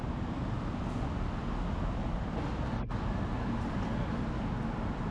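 City street background with a steady low rumble of passing traffic, with a brief dropout about three seconds in.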